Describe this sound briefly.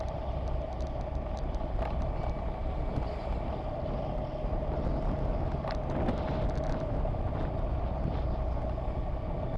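Motorcycle riding along a street: its engine running steadily under heavy wind rumble on the bike-mounted camera's microphone, with a few sharp clicks.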